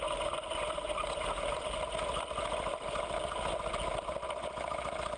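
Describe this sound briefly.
Mini bike's small engine running at a steady, even pitch while riding over a grass track.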